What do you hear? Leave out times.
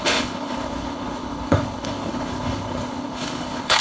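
Small clicks and taps of plastic smartphone parts being handled and pressed into a phone's midframe, one at a time, over a steady low hum.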